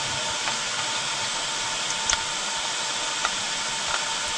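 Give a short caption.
Steady hiss of recording noise with a faint steady tone running under it, and a few small sharp clicks scattered through.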